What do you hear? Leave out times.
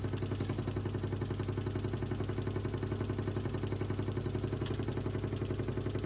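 Antique Ernst Plank live-steam toy engine running fast: a rapid, even clatter of exhaust beats and moving parts.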